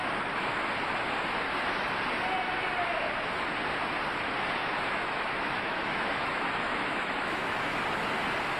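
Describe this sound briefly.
Large audience applauding steadily, an even wash of clapping that holds without a break.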